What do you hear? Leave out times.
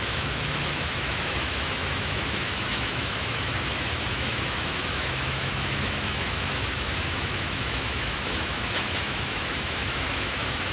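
Steady, even hiss of noise, with a low rumble underneath that swells and fades.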